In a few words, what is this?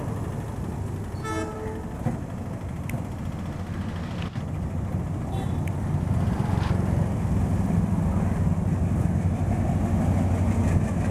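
diesel locomotive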